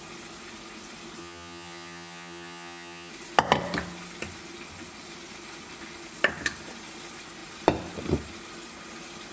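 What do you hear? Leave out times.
Cooking sounds: a steady sizzling hiss from the stove.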